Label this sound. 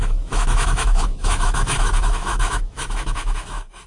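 chalk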